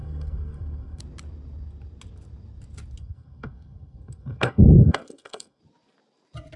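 Small metal clicks and clinks of a precision screwdriver and the phone's tiny metal bracket and screws being handled and set down on a wooden table, with one louder handling thump about four and a half seconds in.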